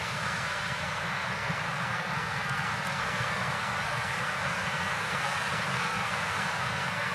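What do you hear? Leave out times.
New Holland CX combine harvester with a Geringhoff corn header running steadily while harvesting maize.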